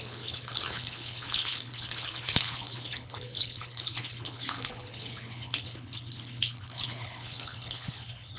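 Water splashing and trickling as fish are cleaned and rinsed by hand at a concrete drain, with small scraping and splashing clicks throughout over a steady low hum.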